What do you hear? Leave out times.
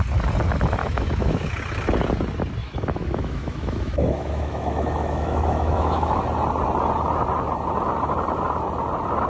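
Wind rushing and buffeting on a phone's microphone carried on a moving scooter, over engine and road noise.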